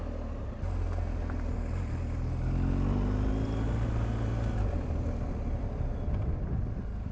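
BMW R1250 GS Adventure's boxer-twin engine running under way, with the pitch rising as it pulls harder about two and a half seconds in.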